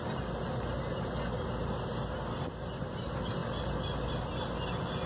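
A boat's engine running steadily and evenly, with no change in speed.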